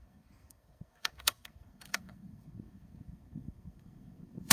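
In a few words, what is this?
air rifle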